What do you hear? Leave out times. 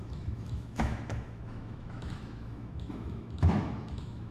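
A handful of separate knocks and thuds over a low room hum.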